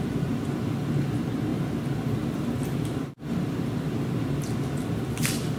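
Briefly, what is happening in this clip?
A person chewing a mouthful of larb close to the microphone, with two spells of crisp crunching clicks, over a steady low hum.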